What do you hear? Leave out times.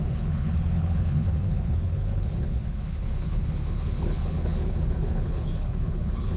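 A sportfishing boat's engines running at a steady trolling speed, a loud continuous low rumble mixed with wind and water noise.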